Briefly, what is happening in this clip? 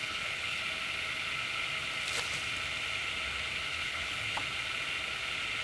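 Steady hiss at an even level.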